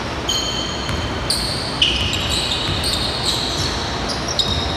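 Basketball players' sneakers squeaking on a hardwood gym floor, several short high-pitched squeals, with a basketball bouncing and a sharp knock about two seconds in.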